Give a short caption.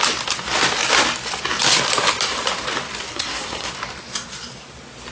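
Foil snack bag crinkling and hard, crunchy corn snacks (Corn Nuts Crunch Mix) being chewed: clusters of rapid crisp crackles with short pauses between them.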